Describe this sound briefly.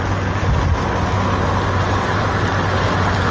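A car driving on a loose gravel track.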